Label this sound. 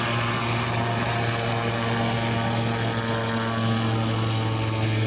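aircraft engine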